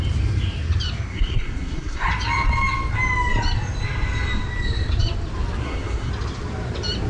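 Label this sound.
rooster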